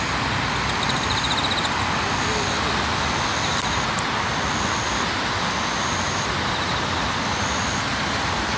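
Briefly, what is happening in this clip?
Steady distant road-traffic hum from the city across the water.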